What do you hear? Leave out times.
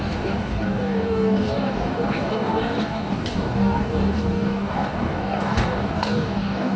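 Indistinct voices of people talking in the background over a steady low hum, with a few sharp clicks.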